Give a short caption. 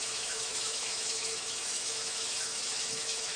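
Water running steadily from a kitchen tap into a sink, with hands under the stream.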